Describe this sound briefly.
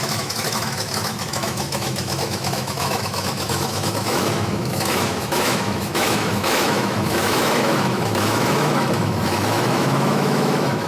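Ford Maverick GT's 302 V8 running on open tuned-length headers with no mufflers, freshly started and still cold.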